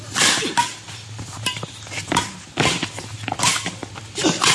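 Badminton rackets striking a shuttlecock in a doubles rally: about six sharp hits, irregularly spaced.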